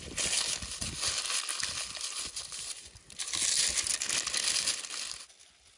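Parchment paper crinkling and rustling as it is folded and pressed around a roll of raw lamb tail fat, louder about three and a half seconds in and stopping near the end.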